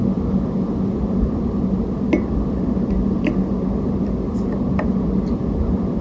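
A chocolate gingerbread figure being dipped into a ceramic mug of milk: a few faint light clicks and soft squishes over a steady low hum.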